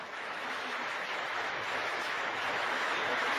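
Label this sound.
sound effect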